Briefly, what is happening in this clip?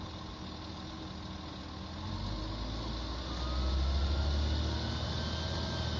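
A Volvo Olympian double-decker bus's Volvo D10A-245 six-cylinder diesel engine running at idle.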